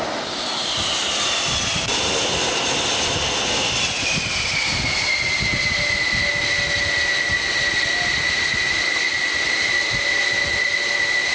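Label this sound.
jet engine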